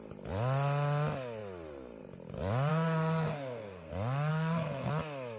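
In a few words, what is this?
chainsaw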